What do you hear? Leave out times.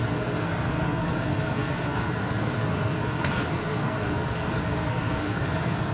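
Steady machine hum like a kitchen fan, with a few faint clicks of a serving spoon against the pot and the foil tray as chicken curry is ladled.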